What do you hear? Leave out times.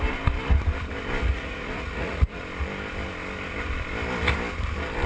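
Enduro motorcycle engine running on a rough trail, revs rising and falling.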